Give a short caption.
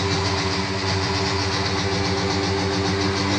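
Electric mixer grinder motor running steadily with a constant hum, grinding tomatoes.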